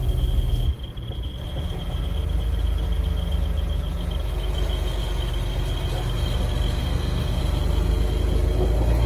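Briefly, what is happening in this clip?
Fire engine driving, heard from inside its cab: a steady low engine and road rumble.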